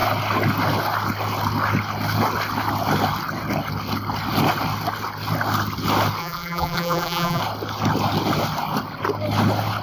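A small boat's engine running with a steady low drone, while water splashes and slaps against the moving hull.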